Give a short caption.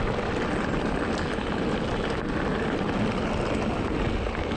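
Mountain bike tyres rolling over a gravel trail.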